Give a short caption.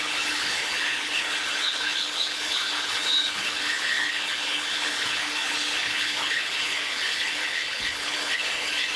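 A power tool's electric motor running steadily, with a constant whine over a hiss.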